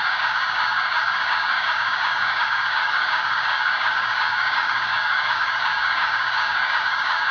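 Model Alco switcher locomotive's small electric motor and gears running at low speed: a steady whine over a hiss, with the pitch starting to drop near the end as it slows.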